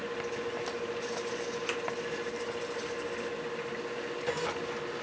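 DIY automatic alkalinity tester built from an HP DeskJet printer's mechanism, running with a steady mechanical hum and a few faint clicks as its carriage moves the test unit.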